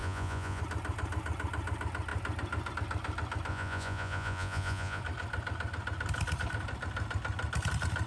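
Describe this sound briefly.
Two-wheel walking tractors' single-cylinder diesel engines running steadily with a pulsing beat, the front one working under load as it tows the other by a rope.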